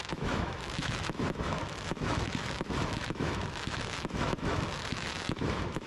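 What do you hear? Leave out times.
Fireworks display: a running barrage of aerial shells bursting with many sharp bangs in quick, irregular succession. A continuous crackling hiss fills the gaps between the bangs.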